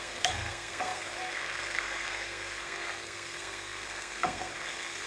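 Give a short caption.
Drumstick leaves sizzling in hot coconut oil as they are stirred and turned with a wooden spatula, with a few sharp taps of the spatula against the pan.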